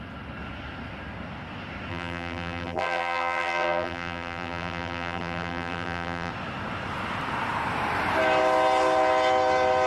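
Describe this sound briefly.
Air horn of BNSF GE C44-9W locomotive 5495 sounding the grade-crossing signal: two long blasts, a short one and a long one, each a chord of several steady notes. Underneath.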